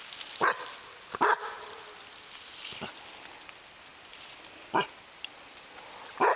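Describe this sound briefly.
Hunting dog barking in single, separate barks.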